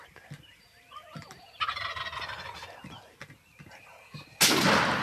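Wild turkey gobbling, a rapid rattling call about one and a half seconds in. About four seconds in, a single loud gunshot rings out and echoes away.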